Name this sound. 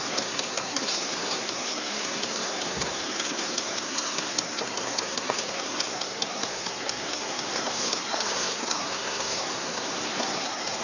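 stream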